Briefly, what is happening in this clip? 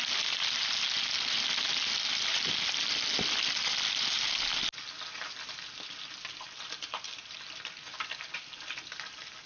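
Bacon frying in a cast iron skillet over a wood fire: a loud, steady sizzle with scattered pops.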